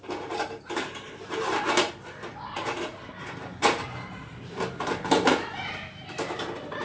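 A small key scraping and clicking in the lock of a toy cash-box piggy bank as it is worked to open the lid, with irregular light clicks and a couple of sharper knocks about halfway through.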